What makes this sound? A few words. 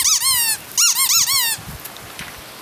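squeaky toy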